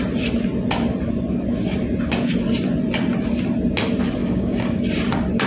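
A deck of tarot cards being shuffled by hand: soft flicks and snaps of cards at irregular intervals, with two sharper snaps in the second half, over a steady low hum.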